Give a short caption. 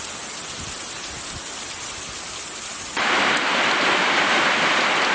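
Heavy rain falling on foliage, a steady hiss.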